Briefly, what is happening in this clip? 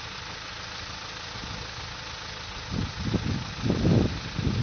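Gusts of wind buffeting the microphone in irregular low rumbles, over a steady background of road vehicles idling at the closed level crossing.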